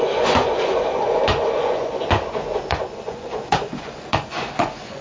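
A football being juggled by a sock-footed player, a soft thud each time foot or knee strikes the ball, about eight touches at an uneven pace of roughly one every half second to a second.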